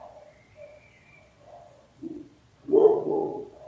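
A dog vocalising: a few faint sounds, then a louder pitched call lasting just under a second near the end.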